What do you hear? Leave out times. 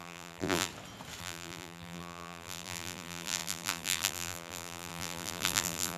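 Plastic packaging wrap being crinkled and torn off by hand, with scattered sharp crackles and snaps.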